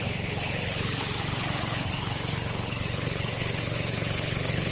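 Small engine of a two-wheel hand tractor running steadily, with an even low firing rhythm.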